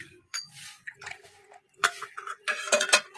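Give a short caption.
Steel pot and tea strainer clinking and knocking against ceramic mugs as milk tea is strained into them.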